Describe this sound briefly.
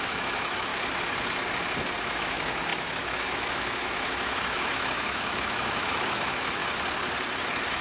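Heavy diesel engines of a mobile crane and heavy-haulage trucks running steadily.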